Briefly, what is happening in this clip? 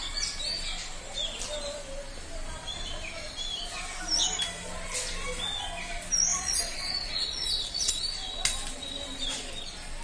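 Small birds chirping in many short, high calls, with a few light clicks of a metal spoon against a steel bowl.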